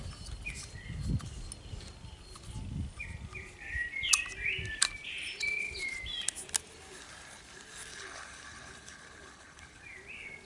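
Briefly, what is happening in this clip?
Small birds chirping in short bursts in the background, with scattered sharp clicks and taps as a Shakespeare Agility FD spinning reel is handled, its handle fitted and turned.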